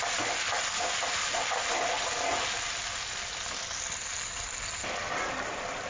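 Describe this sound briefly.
Ground spice paste sizzling as it goes into hot oil and fried onions in a metal kadai.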